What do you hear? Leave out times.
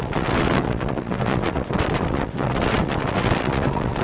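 Strong wind buffeting the microphone in gusty thumps.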